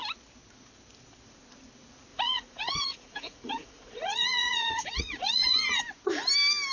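Young nursing kittens mewing: after a quiet start, a run of about six high-pitched mews from about two seconds in, growing longer and louder.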